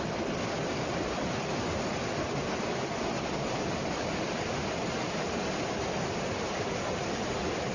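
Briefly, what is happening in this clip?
Shallow, rocky mountain stream flowing over stones: a steady wash of water.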